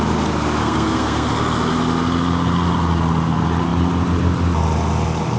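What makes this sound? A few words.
bus engine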